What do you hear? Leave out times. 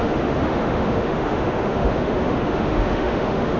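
Steady mountain wind blowing, a rushing hiss, with a few brief low thumps of wind on the microphone.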